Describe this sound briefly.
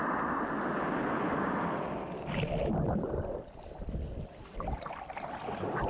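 Shallow surf sloshing and splashing over a camera held at the waterline.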